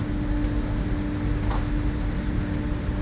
Ambient noise, Outside the community center, Sony PCM D50 + Soundman OKM II
台北市 (Taipei City), 中華民國